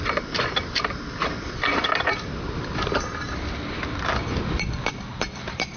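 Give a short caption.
Irregular clatter of hard objects being handled and knocked together: many separate knocks and clinks at uneven intervals.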